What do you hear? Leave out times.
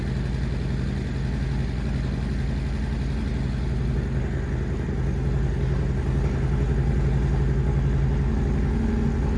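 2010 Harley-Davidson CVO's 110 cubic inch V-twin starting for the first time after a camshaft and lifter install. It catches at once and settles into a steady idle.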